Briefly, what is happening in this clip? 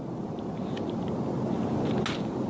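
A person gasping for breath.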